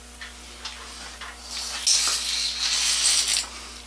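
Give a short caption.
Light knocks of a steel electrode plate being set down in the bottom of a plastic-lined tank.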